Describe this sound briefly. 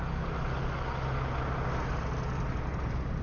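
Truck driving slowly in four-wheel drive on an icy road: a steady low engine hum with road noise, holding an even level.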